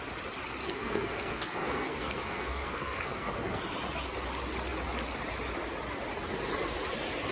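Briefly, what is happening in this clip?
A creek running over rocks.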